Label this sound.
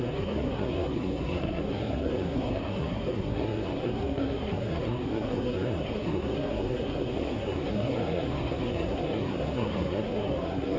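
truck engine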